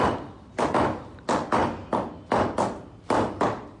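Hand hammers striking and chipping an old cement floor screed to break it up: a steady run of sharp knocks, about two or three a second, often in close pairs.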